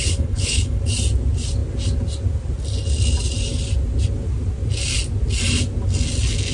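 Supply single-edge injector razor scraping stubble through shaving lather on the cheek: a faint run of short rasping strokes at an uneven pace, with a couple of longer strokes about three seconds in and again about five seconds in.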